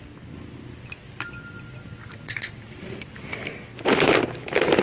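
A training clicker clicks twice in quick succession about two and a half seconds in, then a cat crunches a treat in two short bouts near the end.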